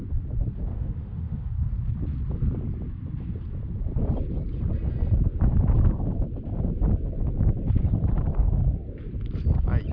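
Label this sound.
wind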